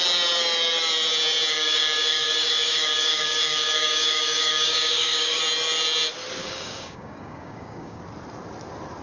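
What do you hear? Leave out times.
Electric angle grinder with a cut-off disc spinning up and cutting through a steel bracket on the mower lift's frame: a steady high motor whine under a loud grinding hiss.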